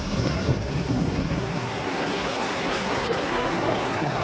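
F/A-18 fighter's twin jet engines running, a steady, even noise with no breaks.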